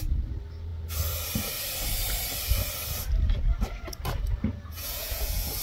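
Spray paint hissing from a can in three bursts, each one to two seconds long, with light handling knocks in the gaps.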